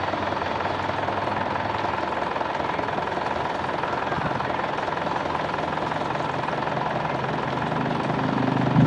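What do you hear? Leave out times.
Isuzu Panther engine running steadily while water from a garden hose runs through the radiator and splashes out of an open coolant hose during a radiator flush.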